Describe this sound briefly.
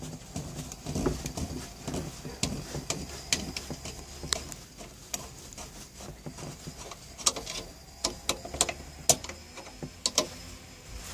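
Irregular small metallic clicks and taps of a fuel pipe fitting being worked loose by hand at a marine engine's carburetor inlet.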